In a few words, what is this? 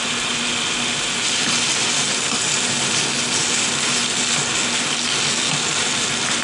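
frying food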